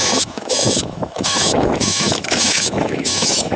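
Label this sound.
cordless drill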